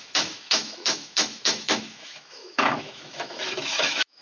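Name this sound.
hammer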